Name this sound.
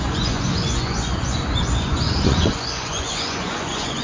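bird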